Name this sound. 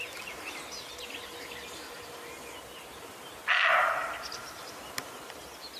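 deer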